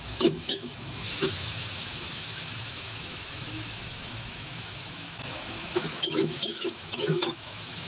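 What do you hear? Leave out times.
Cucumber slices and tomato sizzling steadily in oil in a stainless steel wok.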